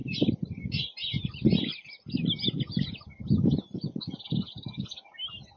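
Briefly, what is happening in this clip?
Chukar partridges calling.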